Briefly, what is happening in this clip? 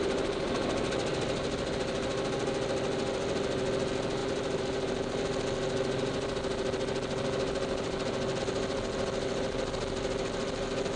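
Helicopter engine and rotor heard inside the cabin in flight.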